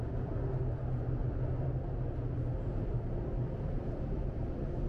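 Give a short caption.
Steady rumble of a metro train running, heard inside the passenger car: wheels on rails and running gear, with a faint steady hum from the traction motors.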